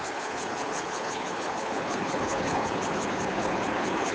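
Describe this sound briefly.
Distant TEMU2000 Puyuma electric tilting train running across a concrete river viaduct, a steady rumble that grows slightly louder.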